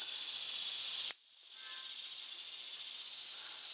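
A steady hiss broken by a single sharp metallic click about a second in, as the bolt assembly of an SKB Ithaca 900 semi-automatic shotgun is pulled back past its small locking fingers. The hiss drops out right after the click and slowly comes back.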